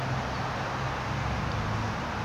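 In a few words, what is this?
traffic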